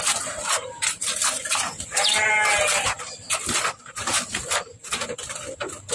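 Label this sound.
bleat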